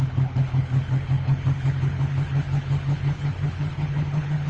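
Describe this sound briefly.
Modified diesel pickup engine at full throttle pulling a sled on a dirt track.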